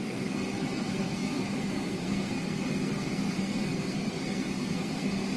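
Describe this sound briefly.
Boeing 757-300's jet engines at taxi power, heard from inside the passenger cabin.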